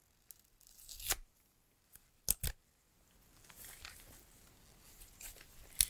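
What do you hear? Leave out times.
Nitrile-gloved hands handling a coiled USB-C cable and its wrap.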